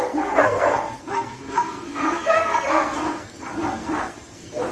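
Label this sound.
dog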